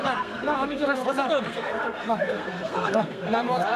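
Only speech: several men talking over one another into a microphone, without pause.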